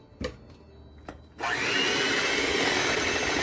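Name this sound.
hand mixer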